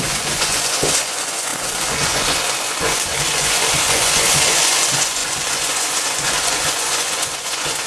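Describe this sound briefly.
Food frying in a hot pan: a steady sizzling hiss dotted with many small pops.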